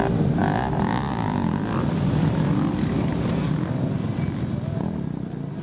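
Several motocross bikes' engines running and revving together on the track, fading out near the end.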